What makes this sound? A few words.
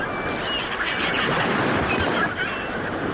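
birds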